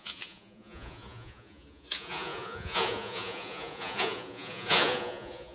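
Fresh lucerne (alfalfa) greens rustling as they are pushed into a wire birdcage, with sharp clicks and rattles from the cage, the sharpest about five seconds in.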